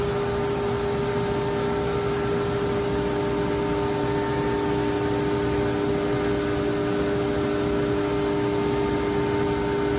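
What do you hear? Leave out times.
Industrial plastics-processing machine running steadily.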